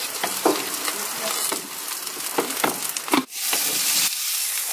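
Food sizzling on a barbecue grill: puréed roasted vegetables hitting hot oil as they are poured into a frying pan, with a few light knocks. About three and a half seconds in, a louder, steadier sizzle.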